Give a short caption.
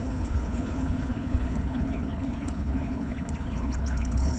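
Outdoor ambience with a steady low rumble.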